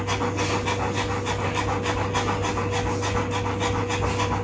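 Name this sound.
dog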